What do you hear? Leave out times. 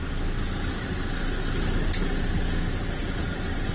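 A vehicle engine idling steadily.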